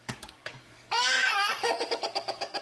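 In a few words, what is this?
baby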